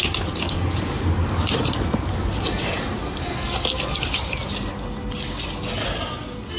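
Filleting knife cutting a large snapper's fillet away from the frame, scraping along the rib bones with sharp clicks and short scratchy strokes as the blade catches on bone.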